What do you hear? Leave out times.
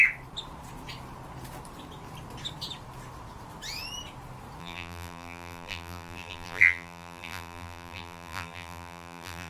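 Caged songbirds calling.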